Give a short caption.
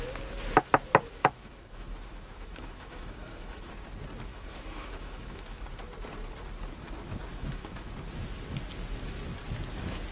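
A steady hiss like light rain.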